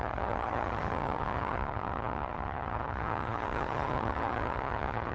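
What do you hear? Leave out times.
A twin-engine jet airliner climbing away after take-off: a deep engine rumble with a steady hum of several tones.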